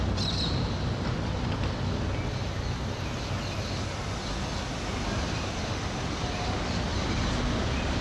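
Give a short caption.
City street traffic noise.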